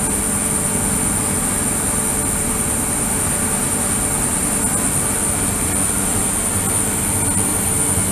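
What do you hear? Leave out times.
Ultrasonic cleaning tank running.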